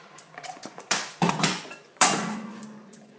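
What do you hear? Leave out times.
Marbles clicking and rattling as they drop and roll down a homemade chain-reaction machine of plastic bottles, a funnel and a vacuum-hose spiral, with long stretches of rolling.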